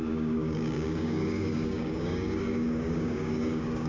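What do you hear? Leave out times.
Motorcycle engine running steadily under way at moderate speed, with other motorcycles in the group revving up and down, their pitch rising and falling now and then.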